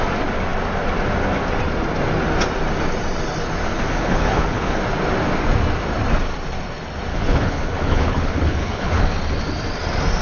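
Steady engine rumble and road noise of a BRT city bus, heard from the front of its cabin as it climbs an overpass ramp.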